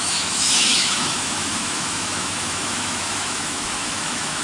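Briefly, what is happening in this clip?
WashTec California Rohé C45 E2 rollover car wash running, its rotating brushes scrubbing a car with a steady swishing hiss over a low machine hum.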